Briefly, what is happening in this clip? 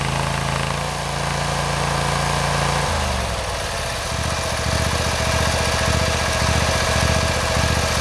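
Ditch Witch walk-behind trencher's gasoline engine running steadily under load as its digging chain cuts a trench in turf.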